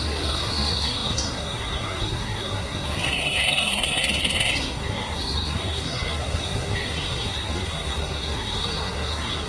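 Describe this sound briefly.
Rainforest ambience: a steady high insect drone.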